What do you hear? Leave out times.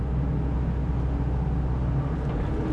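Tracked excavator's diesel engine running steadily, with scattered clanks and scrapes of the bucket working through rocky ground.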